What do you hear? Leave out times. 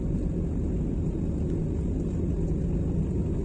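Jet airliner cabin noise heard from inside the cabin: engines and rolling rumble as a steady, loud, deep rumble while the aircraft moves on the ground.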